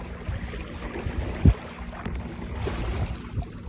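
Wind buffeting the microphone on a sailboat under sail: a steady low rumble broken by irregular low thumps, the loudest at the very start and just under two seconds in.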